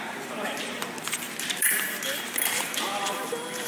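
Foil bout exchange: a sharp clack about two seconds in, then the electric scoring box's steady beep starts about a second later, registering the touch, an attack that landed off target.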